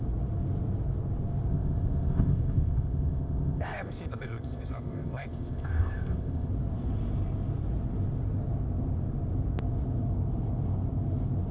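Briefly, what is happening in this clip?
Steady low drone of engine and tyre noise inside a Fiat 500 1.2's cabin, cruising at expressway speed.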